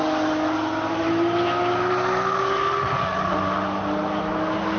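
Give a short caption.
High-performance car engine accelerating on a race track.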